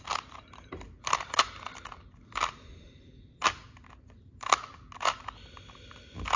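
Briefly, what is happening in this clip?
Plastic 3x3 Rubik's cube being turned by hand: irregular sharp clicks as its layers turn and snap into line.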